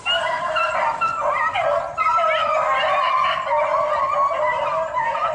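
Pack of rabbit hounds baying as they run a rabbit's track, several dogs giving tongue at once in long, overlapping, wavering cries without a break.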